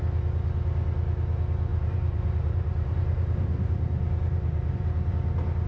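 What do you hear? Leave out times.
Diesel train engine idling: a steady low drone with a constant hum above it.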